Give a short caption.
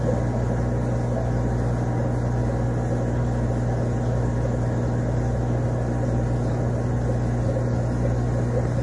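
Aquarium equipment running with a steady low hum and a soft hiss.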